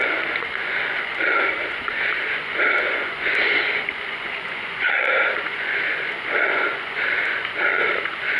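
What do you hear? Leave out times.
Mountain bike ridden over a dirt and gravel trail, picked up by a handlebar-mounted camera.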